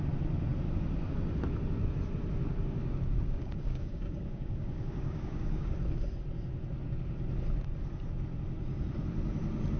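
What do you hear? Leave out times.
Pickup truck driving at a steady speed: a low, steady engine drone mixed with tyre and road noise.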